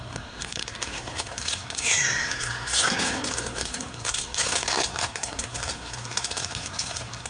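Foil wrapper of a Topps Chrome card pack crinkling and crackling in irregular bursts as it is handled, over a faint steady low hum.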